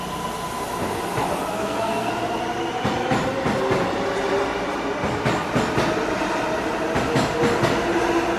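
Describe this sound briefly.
R143 New York City subway train pulling out of the station, its electric traction motors whining in tones that rise as it speeds up, while its wheels click over the rail joints.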